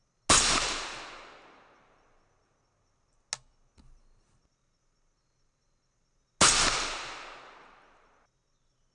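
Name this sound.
rifle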